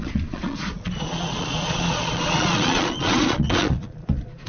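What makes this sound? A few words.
cordless drill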